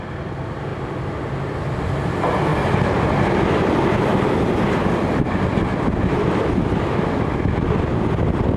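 Electric commuter train passing close by at speed without stopping. A rumble of wheels on rail builds as it approaches, jumps loud about two and a half seconds in as the cars reach the track beside, then holds as a steady loud rush with a few clicks from the wheels.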